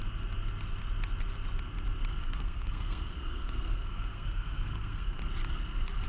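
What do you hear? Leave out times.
Dual-sport motorcycle riding along at a steady pace.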